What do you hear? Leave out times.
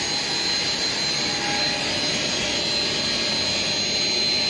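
Industrial powder grinding machines running at speed.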